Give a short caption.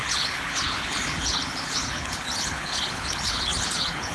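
Small birds chirping continually in the background, short high chirps over a low steady rumble.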